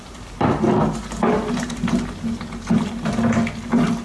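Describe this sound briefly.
Wooden spatula knocking and scraping against a metal cooking pot as carrot chunks are stirred into a thick beef stew, with a series of sharp knocks.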